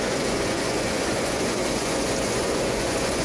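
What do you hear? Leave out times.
Cardboard-making machine running: a steady rushing noise of the machine and its pulp water.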